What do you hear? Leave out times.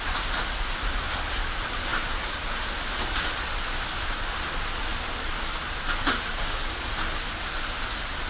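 Rain falling steadily on a tin roof: an even patter with many individual drops striking sharply here and there.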